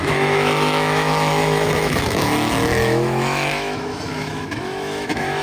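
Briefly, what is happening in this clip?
Chevrolet Silverado pickup's engine revving hard during a burnout and donuts, its pitch climbing and dropping again and again, with the rear tyres spinning and screeching on the pavement.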